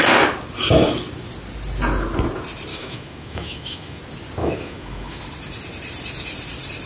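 Pencils clacking on a wooden table-top as they are put down and picked up, with a lighter knock about half a second in. Near the end, soft quick rubbing strokes of a white drawing stick on paper, about six a second, as pencil shading is worked in.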